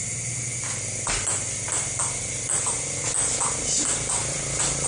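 Table tennis rally: the celluloid ball clicks sharply off paddles and the table, the clicks coming in quick pairs about every two-thirds of a second from about a second in.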